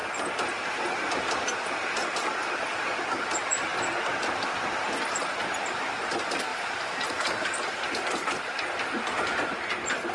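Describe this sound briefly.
Miniature steam railway train running steadily along the track, heard from on board: a continuous rumble of the carriages with frequent, irregular clicks of the wheels over the rail joints.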